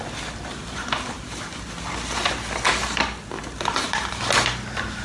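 Sheets of paper rustling and crinkling as a folded invoice is handled and opened out, in scattered crisp crackles, the loudest about two and a half to four and a half seconds in.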